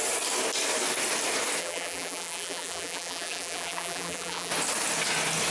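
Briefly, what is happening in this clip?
Water running at a salon shampoo basin.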